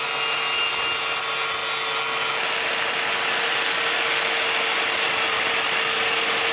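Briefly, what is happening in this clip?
Angle grinder with a flap disc grinding the rust off a vented brake disc: a steady grinding hiss over the motor's whine.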